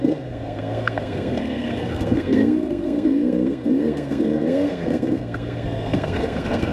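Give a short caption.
Enduro dirt bike engine pulling in first gear through tight trail, its pitch rising and falling again and again as the throttle is worked on and off, with scattered clatter and knocks.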